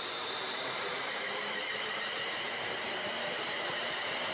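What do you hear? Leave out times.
ScotRail Class 380 Siemens Desiro electric multiple unit running past close by. It starts faint.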